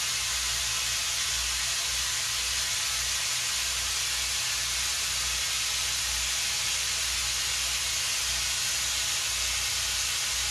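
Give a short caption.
Compressed air hissing steadily through an air line into an exercise ball as it inflates, with a low uneven rumble underneath.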